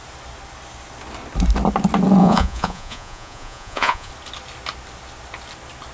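Scattered clicks of a computer keyboard and mouse. About one and a half seconds in comes a louder low-pitched noise lasting about a second, with sharp clicks through it.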